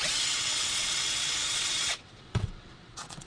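A small cordless drill-driver runs at a steady speed for about two seconds and then stops, followed by a dull knock.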